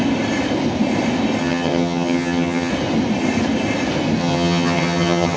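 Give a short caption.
LHB passenger coaches passing close by at speed: a steady rush and rattle of steel wheels on the rails.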